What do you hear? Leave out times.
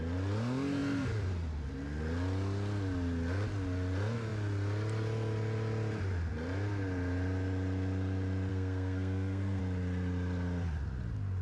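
Arctic Cat snowmobile engine under way, its pitch rising and falling as the throttle is worked.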